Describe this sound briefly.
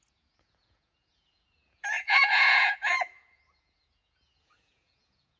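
Tethered red junglefowl decoy rooster crowing.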